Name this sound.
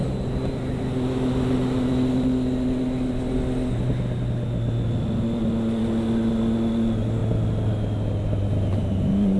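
motorcycle engine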